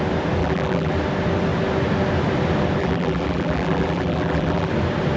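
Steady, loud industrial noise inside a working steelmaking plant: a constant machinery hum with a few steady low tones running through it.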